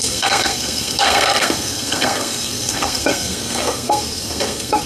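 Fried peanuts scraped out of a pan onto a steel plate: a rattling, scraping pour in the first two seconds, then several sharp ringing metal taps on the plate, over a faint sizzle of hot oil.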